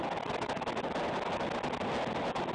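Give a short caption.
Dense, continuous barrage of exploding fireworks, very loud.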